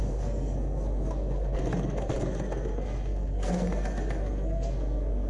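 Handling noise: clothing rubbing and brushing against the phone's microphone, with a few sharper rustles or knocks about one and a half and three and a half seconds in, over a steady low rumble.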